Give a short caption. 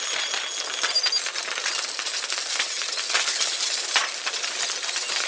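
Distant fireworks over a city played back fast-forward: a dense, thin, high-pitched crackle of many small pops and clicks, with no low end.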